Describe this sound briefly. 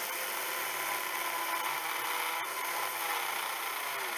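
Small bench belt sander with a narrow belt running while a leaf-spring steel blank is pressed against it and ground: a rough grinding hiss over the motor's steady hum. The grinding changes abruptly several times.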